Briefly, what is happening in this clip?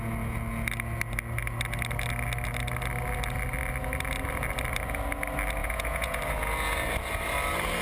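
Porsche 996 GT3's flat-six heard from inside the cabin, accelerating hard with the pitch climbing through several gears, dropping back at each upshift, over steady wind and road noise.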